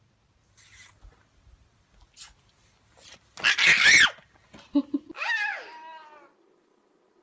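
A horse gives a loud, short snort through its nostrils about halfway through. A little later comes a single falling bleat from a lamb.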